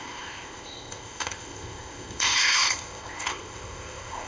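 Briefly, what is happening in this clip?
A steel spatula scraping and tapping in a frying pan as a slice of bread shallow-fries in oil, with a low sizzle underneath.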